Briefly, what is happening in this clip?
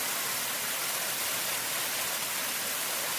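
Small waterfall pouring down a rock chute into a pool.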